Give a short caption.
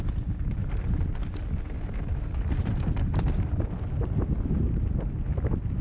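Wind buffeting the microphone of a GoPro Hero 5 Session on a mountain bike ridden along a dirt singletrack; the heavy low rumble cuts in a moment in. Scattered clicks and rattles from the bike and its tyres on the rough trail run through it.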